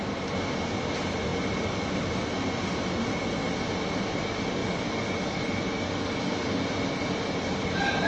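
A rooster crows once near the end, a call of about a second and a half that drops in pitch as it ends, over steady background noise.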